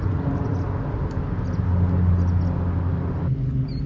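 Steady low outdoor rumble, thinning about three and a half seconds in, with a few faint, short high chirps near the end.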